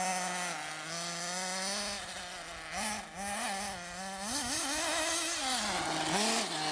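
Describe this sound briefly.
Small engine of a radio-controlled off-road buggy revving up and down.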